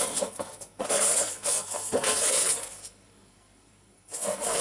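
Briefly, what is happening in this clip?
Rummaging through a container of small metal items while searching for a key.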